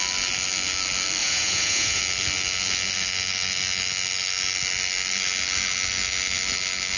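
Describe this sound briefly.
Coil tattoo machine buzzing steadily as its needle packs red ink into the skin.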